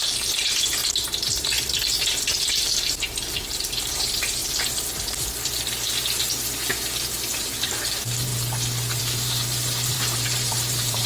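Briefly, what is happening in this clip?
Coated chicken pieces being laid into hot oil in a frying pan, sizzling and crackling.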